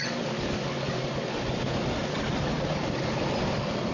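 Steady background hiss with a faint low hum: room noise under a pause in the speech.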